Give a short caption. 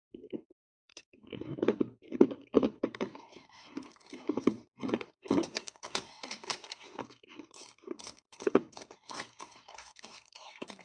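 Close-miked chewing of powdery freezer frost and crushed ice: rapid crisp crunches in bursts, with short pauses between mouthfuls.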